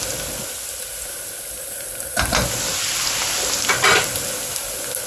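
Chopped onions sizzling steadily in hot oil in a kadai as they are browned, with two brief knocks about two and three and a half seconds in.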